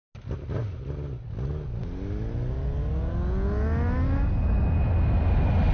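Motorcycle engine accelerating hard, its pitch rising steadily and the sound growing louder, then cutting off abruptly just before the end.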